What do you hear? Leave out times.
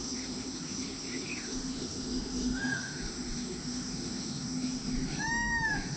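Steady high-pitched insect chorus shrilling without pause over a low steady hum.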